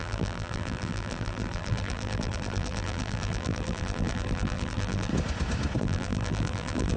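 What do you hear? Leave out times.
John Deere 310G backhoe loader's diesel engine running under load as the backhoe boom, dipper and bucket are worked.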